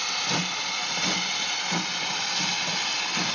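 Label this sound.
steam train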